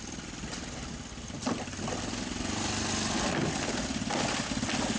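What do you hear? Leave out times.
Small motorcycle's engine running at low speed, growing steadily louder as it approaches.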